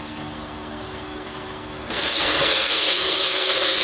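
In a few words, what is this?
hiss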